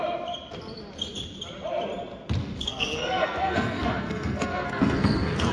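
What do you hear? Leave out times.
Indoor basketball game sounds: a ball bouncing on the hardwood floor as players dribble, under a steady mix of indistinct shouting and calling from players and spectators, all echoing in the large gym.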